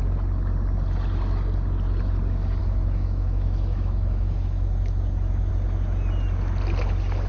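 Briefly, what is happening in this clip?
Steady low engine drone, likely a boat motor running, with a few light clicks over it.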